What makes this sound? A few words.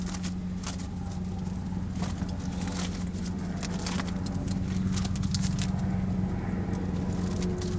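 engine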